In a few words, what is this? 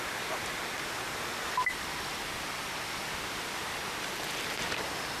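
ambient noise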